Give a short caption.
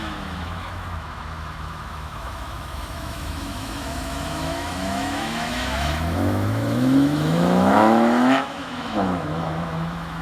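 Porsche 911 flat-six engines pulling away one after another. One revs up hard.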